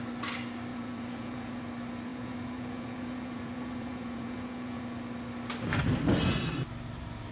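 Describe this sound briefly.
Large power metal shear running: its motor gives a steady hum.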